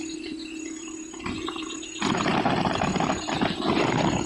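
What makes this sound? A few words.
plastic bag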